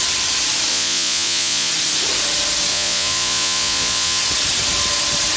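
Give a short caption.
CNC machining center running with a steady hiss.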